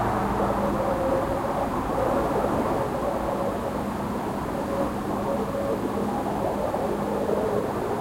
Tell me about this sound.
Ambience suburban night distant-traffic air some light movement
Low density urban aka suburban night time ambience including distant traffic and some light movement.
Recorded in South Africa on the internal mics on a Tascam DR-07.
air, ambience, ambient, atmosphere, city, distant-traffic, external, field-recording, general-noise, light, movement, night, some, soundscape, suburban, traffic